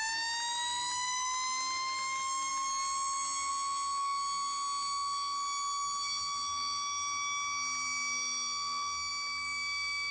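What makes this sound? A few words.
siren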